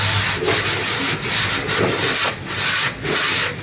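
Aluminium straightedge worked back and forth along the wet cement plaster of a concrete sunshade's edge, a rasping scrape in repeated strokes about every half second to second.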